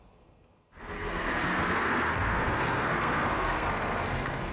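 Loud, steady engine roar that comes in abruptly about a second in and eases slightly toward the end.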